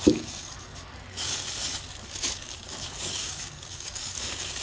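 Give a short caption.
Clicks and knocks of a wooden Model T trembler coil being handled and seated in a coil tester.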